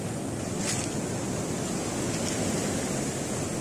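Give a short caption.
Rough sea surf breaking and washing up a pebble beach: a steady rushing noise with a few faint, brief clicks.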